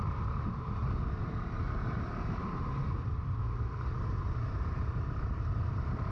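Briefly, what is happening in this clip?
Honda CRF450RL's 450 cc single-cylinder four-stroke engine running steadily while the dirt bike is ridden.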